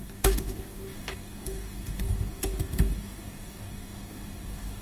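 Computer keyboard being typed on in short, scattered keystrokes, the sharpest about half a second in, over a faint steady hum.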